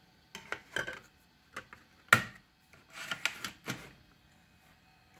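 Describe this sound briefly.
Sharp plastic clicks and clacks of a CD being pressed onto the open CD-ROM drive tray of a Toshiba Satellite Pro 420CDT laptop and the tray being handled shut.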